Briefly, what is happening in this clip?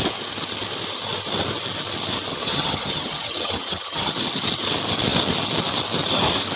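Gas brazing torch flame hissing steadily while a tube joint on a refrigerator evaporator is brazed with a filler rod.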